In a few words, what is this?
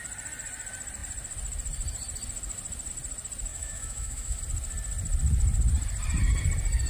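rooster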